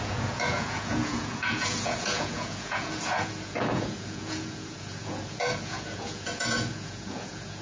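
Metal slotted spoon clinking and scraping against a frying pan as fried potato pancakes are lifted out, in scattered sharp knocks about a second apart, the loudest about three and a half seconds in.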